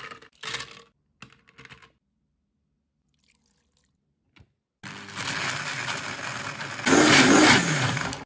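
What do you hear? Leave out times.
A few short cuts of a kitchen knife slicing through a mango on a plastic cutting board.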